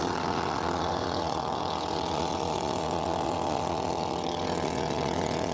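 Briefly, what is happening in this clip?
Handheld leaf blower running at a steady high speed, blowing air into a smouldering pile of wet wood to fan the fire.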